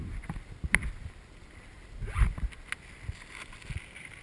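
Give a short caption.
Wind rumbling on the microphone, with a few scattered knocks and creaks.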